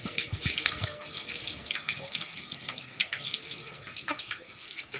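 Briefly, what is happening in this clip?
Water splashing and dripping as a dog is washed by hand, water scooped and rubbed over its wet coat, with a steady patter of small splashes.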